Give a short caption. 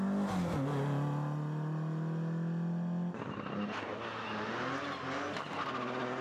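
Small rally cars driven hard on tarmac, engines revving up and dropping through gear changes as they brake and accelerate through corners.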